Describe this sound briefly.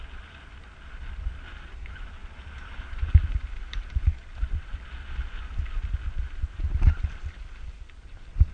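Mountain bike rolling down a rough gravel track, heard through a bike-mounted camera. Wind buffets the microphone over a steady rumble, and the camera jolts over stones in frequent knocks.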